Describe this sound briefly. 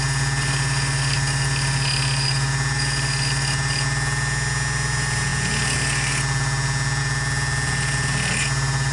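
Taylor key cutting machine's small electric motor running with a steady hum, while a freshly cut key is pressed to its wire brush in several short, high-pitched scraping bursts to clean off the burrs. The brush is worn and due for replacement.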